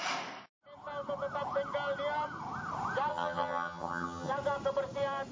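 A short rushing burst of noise, then a vehicle siren wailing rapidly up and down, about two sweeps a second. A voice joins near the end.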